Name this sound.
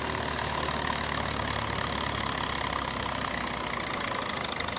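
tractor engine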